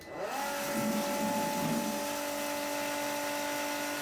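Milwaukee M18 cordless transfer pump starting up with a rising whine, then running steadily as it self-primes and draws water from one bucket to the other. An uneven lower sound runs under it for the first couple of seconds, and a lower tone joins about two seconds in.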